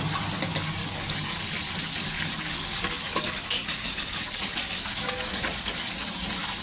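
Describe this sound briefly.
Hot oil sizzling steadily in an aluminium wok as food fries, with a few sharp clicks of a metal spatula and a plate knocking against the pan.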